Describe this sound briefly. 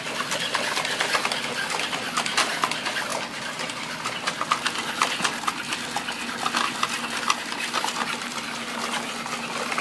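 NAO humanoid robot walking: its leg joint motors whirring with a dense, steady clatter of small clicks from the gears and feet, starting abruptly just before and keeping on throughout.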